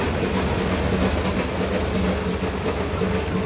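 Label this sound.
car engine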